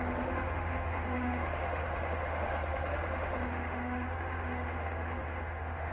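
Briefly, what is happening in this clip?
Belarus MTZ-50 tractor's four-cylinder diesel engine running steadily under load while pulling a cultivator through dry soil.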